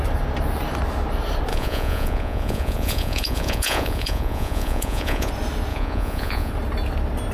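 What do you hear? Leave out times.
Chain and steel rigging hardware clinking and rattling as they are handled, with scattered sharp metallic clicks. A heavy truck engine runs steadily underneath as a low rumble.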